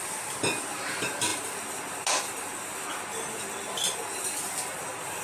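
Stainless steel kitchenware clinking as it is handled: a few separate metallic clinks, the loudest about one and a half seconds in, over a steady hiss.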